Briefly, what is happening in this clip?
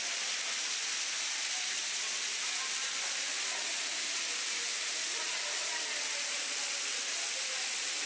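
The Saltaninsky underground waterfall: a thin stream of water falling through an opening in the cave roof, splashing down a rock wall into a pool, heard as a steady, even hiss of falling water.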